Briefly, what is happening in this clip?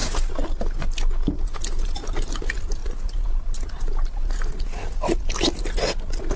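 Close-miked eating: wet chewing, lip smacks and slurps of soft food in sauce, with chopsticks scraping and tapping on a ceramic bowl.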